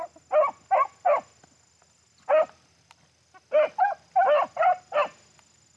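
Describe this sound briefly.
Beagles giving tongue as they run a rabbit's scent.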